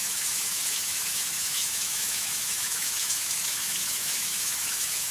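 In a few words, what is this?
hiss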